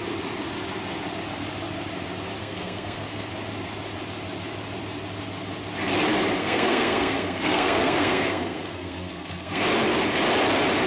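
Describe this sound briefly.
The 700-horsepower engine of a custom coyote-hunting truck running at a steady, loud idle.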